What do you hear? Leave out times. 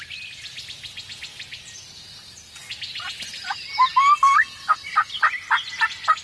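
Wild turkeys calling.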